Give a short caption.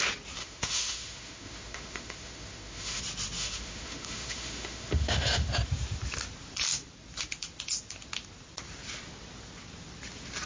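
Clear plastic stationery sleeves crinkling and rustling in irregular bursts as packs of memo pads and paper cards are handled and shuffled. A couple of stretches of dull low bumps come from the packs being moved against the desk.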